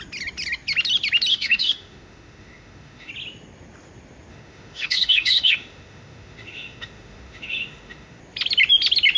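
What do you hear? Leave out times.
Sooty-headed bulbul (kutilang) singing.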